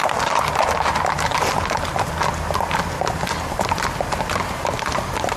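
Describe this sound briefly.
Hooves of several horses on the move: a dense, irregular run of hoofbeats.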